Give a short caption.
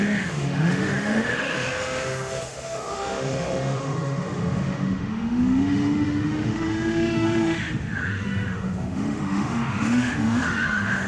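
Competition car on a slalom course, its engine revving hard and dropping back again and again through gear changes and lifts, with tyres squealing and skidding on the tarmac through the turns.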